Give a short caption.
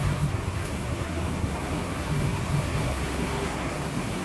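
Mercedes-Benz OF-1721 Euro II bus's turbocharged six-cylinder diesel engine running while the bus stands still, its low note swelling and easing several times, with traffic passing.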